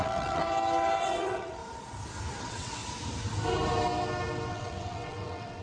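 Freight locomotive's air horn sounding a chord in two long blasts, the first cutting off about one and a half seconds in and the second starting about two seconds later and fading out. Beneath it, the low rumble and clatter of the double-stack container train rolling past.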